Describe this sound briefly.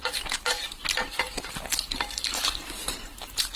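Close-miked chewing of mapo tofu and rice, with many short wet mouth clicks, and a metal spoon scraping and clinking against a brass bowl now and then.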